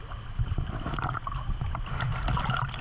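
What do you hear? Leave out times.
Shallow seawater lapping and splashing at the surface right by the microphone, in many short irregular splashes over a steady low rumble.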